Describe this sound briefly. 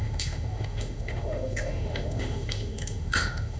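A person chewing a piece of chocolate with the mouth closed, with a few soft mouth clicks and smacks. A steady low hum runs underneath.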